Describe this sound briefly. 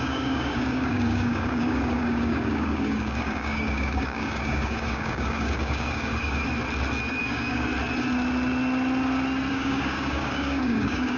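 Race-prepared Singer Chamois (Hillman Imp) rear-mounted four-cylinder engine, heard from inside the cabin while racing at high revs.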